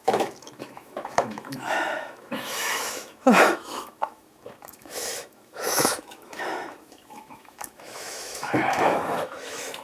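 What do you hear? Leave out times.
Two people eating spicy buldak fire noodles as fast as they can: noisy slurping and chewing at irregular intervals.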